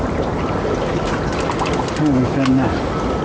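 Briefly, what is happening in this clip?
Steady noise of wind and river water around a small fishing boat.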